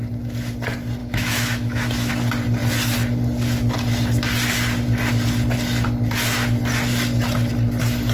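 Gloved hands kneading soft yeast dough in a plastic bowl: repeated rubbing strokes of the dough against the bowl, over a steady low hum.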